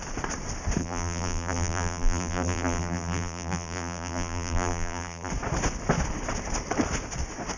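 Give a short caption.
Downhill mountain bike descending a bumpy dirt forest trail, heard from a helmet-mounted camera: a constant clatter of sharp knocks and rattles as the bike hits roots and bumps, over steady wind rumble on the microphone.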